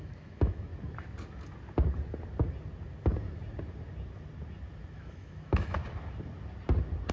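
Aerial fireworks shells bursting: about eight sharp booms at uneven intervals, with crackling near the end.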